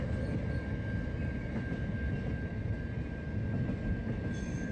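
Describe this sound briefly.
Container freight train rolling past close by.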